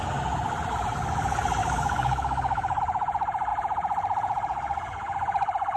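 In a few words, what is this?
police siren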